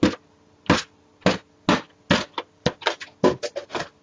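An inflatable pineapple balloon whacked again and again against a sketchbook page, dabbing on paint: about a dozen sharp slaps, coming faster in the second half.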